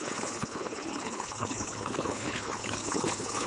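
Geothermal boiling mud pool bubbling, with many small irregular plops and pops overlapping over a steady hiss.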